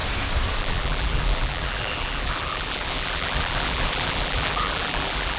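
Steady outdoor ambience: an even hiss over a low, uneven rumble, with a few faint short chirps.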